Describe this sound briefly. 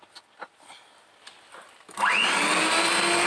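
A wooden spatula scrapes and taps faintly against a glass bowl while folding whipped cream into a chocolate mixture.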